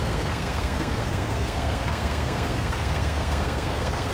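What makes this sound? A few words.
background noise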